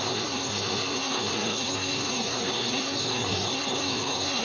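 Dust-extraction vacuum running steadily through the hose on the table saw's blade guard: an even rushing hum with a few constant tones.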